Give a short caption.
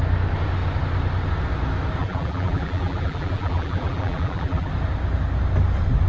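MAN TGX 26.440's 440 hp Euro 6 straight-six diesel idling, a steady low hum heard from inside the truck's cab.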